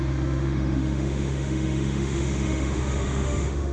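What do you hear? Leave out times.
John Deere 1025R subcompact tractor's three-cylinder diesel engine running steadily under working load, its pitch shifting a little now and then.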